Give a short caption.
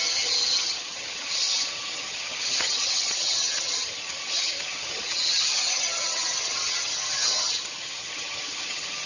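TIG welding arc on thin-wall 304 stainless steel pipe.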